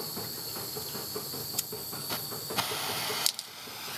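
MAPP gas torch hissing, with a sharp click about three and a half seconds in, after which the hiss of the flame grows steadily louder.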